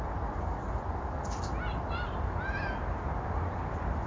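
Steady wind rumble on the microphone, with a brief rustle about one and a half seconds in and then a bird calling a few short, high chirped notes.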